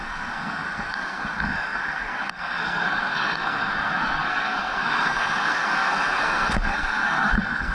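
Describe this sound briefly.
Shallow sea water washing and sloshing right around a camera held just at the surface, a steady rushing noise with scattered low thumps.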